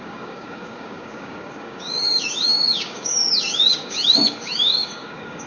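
Young brown-eared bulbul singing: starting about one and a half seconds in, a loud three-second run of sharp whistled notes that dip in pitch and swing back up, in two groups, over a steady faint hum.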